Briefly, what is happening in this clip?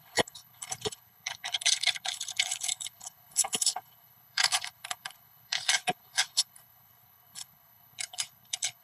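Broken ceramic bowl pieces clinking and scraping against each other as the shards are fitted back into place: a scattered run of short clicks and gritty scrapes.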